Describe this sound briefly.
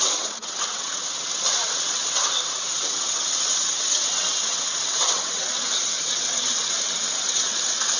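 A large building fire burning: a steady, fast crackling hiss.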